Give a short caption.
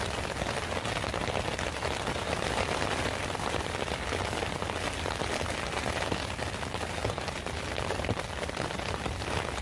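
Steady rain pattering on a surface.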